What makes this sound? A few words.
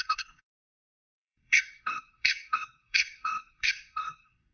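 squeaky toy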